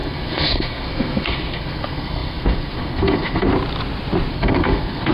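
Scattered light taps, knocks and scrabbles of kittens' paws and claws as they play on a hardwood floor, coming thicker about two and a half to four and a half seconds in, a few with a soft thud.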